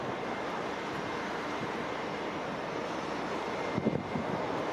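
Steady rushing noise of an approaching passenger train, mixed with wind on the microphone, with a few heavier low thumps about four seconds in.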